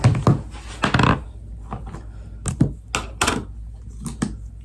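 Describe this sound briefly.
Irregular clicks, taps and knocks of toiletry bottles and small items being picked up, handled and set down on a desk.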